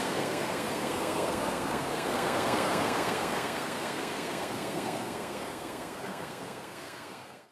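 Ocean surf: waves breaking and washing in a steady rush, fading near the end and then cutting off abruptly.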